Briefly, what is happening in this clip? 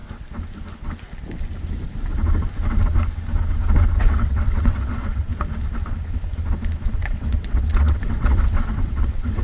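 Mountain bike descending a rough dirt trail: tyres rolling over packed dirt and loose stones, with the bike rattling and knocking over bumps, under a steady wind rumble on the microphone.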